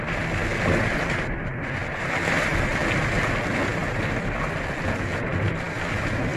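Heavy storm rain and wind: a steady rushing noise that swells just after the start and then holds.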